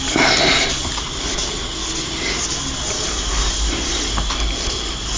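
Whiteboard duster rubbing marker writing off a whiteboard in scratchy wiping strokes, over a steady low electrical hum.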